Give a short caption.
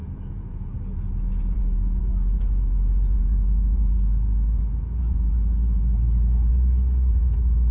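Steady low hum and rumble inside the cabin of a Boeing 737-800 as it is pushed back from the gate.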